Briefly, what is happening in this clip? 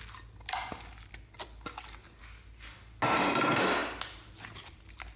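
Soft slime being poured into a glass dish and squeezed and folded by hand: a run of crackles and pops of trapped air.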